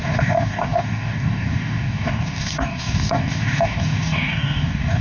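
Stone roller of a shil-nora grinding chopped onion on a flat grinding stone: a steady low scrape as it rocks back and forth, with irregular sharp knocks of stone on stone, the loudest about two and a half seconds in.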